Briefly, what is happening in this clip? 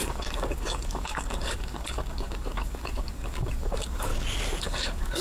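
Close-up eating of spicy seafood: steady irregular chewing and biting with crunchy, wet mouth sounds, and a few louder bites or sucks scattered through.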